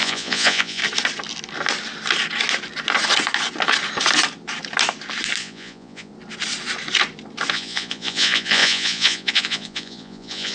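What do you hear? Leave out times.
A sheet of paper being folded and creased by hand against a wooden tabletop: irregular crinkling and crackling rustles as it is bent and pressed flat.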